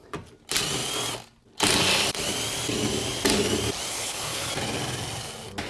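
Cordless drill-driver with a socket spinning out the already-loosened M6 crankcase bolts of a Ducati two-valve engine, its motor whining in several runs. There is a short run about half a second in, then longer runs with brief pauses between bolts.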